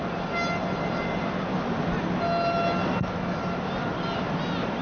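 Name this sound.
crowd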